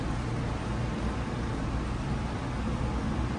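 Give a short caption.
Steady low drone of running machinery, with a constant low hum throughout.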